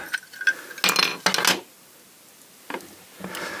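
Hard plastic clicks and clatter as an opened plastic LED driver housing and its circuit board are handled, with two sharp knocks about a second and one and a half seconds in, then fainter handling noise.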